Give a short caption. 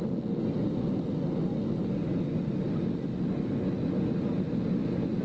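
Steady cabin noise of an airliner in flight, engines and airflow, heard from a passenger seat at the window.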